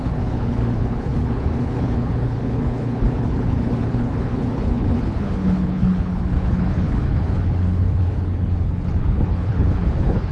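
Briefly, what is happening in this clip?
A boat's engine running steadily, with wind buffeting the microphone.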